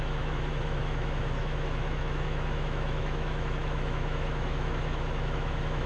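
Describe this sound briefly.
Semi truck's diesel engine idling, a steady unchanging hum, with a few faint clinks.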